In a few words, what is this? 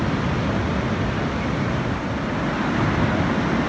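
ocean waves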